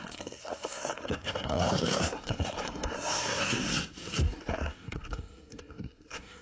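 Close handling noise: rustling, scraping and crinkling right at the microphone, with a sharp knock about four seconds in, quieter over the last couple of seconds.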